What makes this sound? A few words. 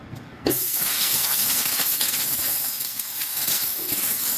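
air blow gun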